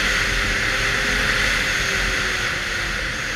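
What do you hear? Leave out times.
Arctic Cat XF 1100 Turbo snowmobile under way, its turbocharged three-cylinder four-stroke engine running over a loud rushing hiss of wind and track.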